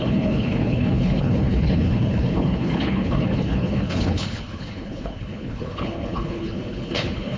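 A metal planer's single-point tool cutting a cast-iron lathe bed casting: a loud, rough, steady grinding scrape with scattered sharp ticks. About four and a half seconds in it drops to a quieter running sound as the tool comes off the end of the cut.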